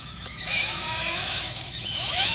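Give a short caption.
Radio-controlled scale wheel loader and truck running in bursts, a whirring hiss of small electric motors and gearing that starts and stops as they are driven.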